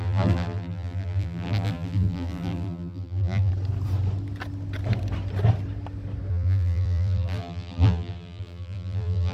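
Engine of heavy machinery running steadily with a low hum, with several short sharp knocks over it, the loudest about eight seconds in.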